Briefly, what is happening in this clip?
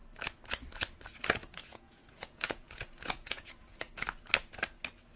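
A deck of oracle cards being shuffled by hand, the cards clicking against each other in quick, irregular strokes throughout.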